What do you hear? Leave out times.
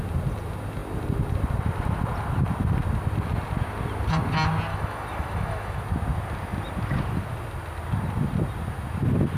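Wind buffeting the microphone in uneven gusts.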